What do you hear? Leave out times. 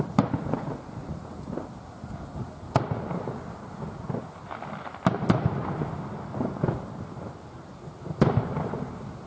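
Distant aerial fireworks shells bursting.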